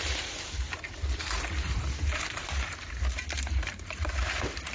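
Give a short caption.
Coconut palm fronds and a fruit bunch rustling and crackling as they are pushed aside and cut into, with many sharp snaps and clicks. A pulsing low rumble of wind on the microphone underneath.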